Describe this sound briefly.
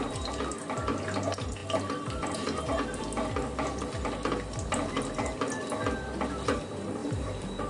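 Cinnamon sticks and green cardamom pods sizzling and crackling in hot oil in a kadai, with a spatula stirring and scraping the pan: whole spices being tempered in hot oil.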